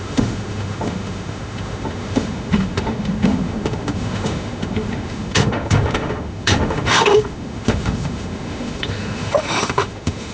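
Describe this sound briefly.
Three-jaw chuck on a Myford lathe being worked by hand with its chuck key, no motor running.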